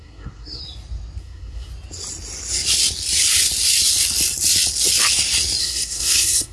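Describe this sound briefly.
A macaque moving over dry leaf litter.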